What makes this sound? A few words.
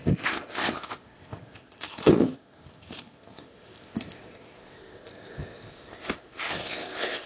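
foam insulation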